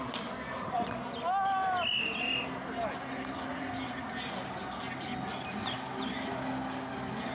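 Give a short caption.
Outdoor background of players' and onlookers' voices around a beach volleyball court.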